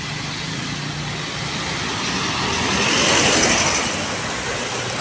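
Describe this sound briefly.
Road traffic: cars and motorcycles going past one after another over a steady rumble, each swelling and fading.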